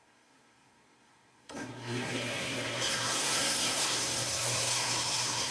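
Table saw switching on suddenly about one and a half seconds in and running with a steady hum, cutting a red oak board to width on a crosscut sled; the sound grows brighter and harsher about two and a half seconds in.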